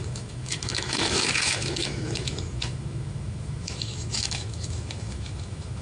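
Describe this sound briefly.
Sheet of paper rustling and crinkling in short bursts, with a few sharp scissor snips, as a spent cactus flower is cut over the paper.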